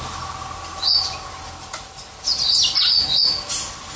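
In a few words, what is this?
sparrow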